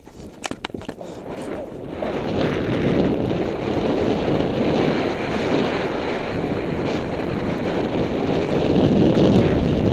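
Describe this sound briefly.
Wind rushing over a body-worn camera's microphone and a snowboard sliding through powder snow on a run.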